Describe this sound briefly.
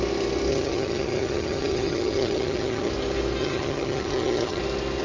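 Nespresso Vertuo coffee machine brewing, spinning the capsule while coffee is dispensed. It makes a loud, steady mechanical hum with one strong constant tone.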